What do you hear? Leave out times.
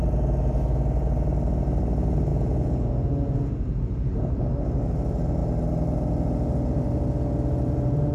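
MAN Lion's City LE city bus engine running under way, heard from inside the bus as it drives, with its ZF Ecolife automatic gearbox.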